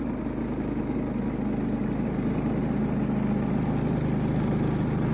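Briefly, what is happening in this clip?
Woodland Mills HM130MAX portable bandsaw mill running steadily on its Kohler engine while the band blade saws lengthwise through a black birch log.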